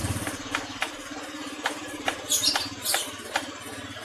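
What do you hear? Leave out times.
Small plastic clicks and rustles as a headlight bulb and its socket are handled and refitted in a scooter's front fairing.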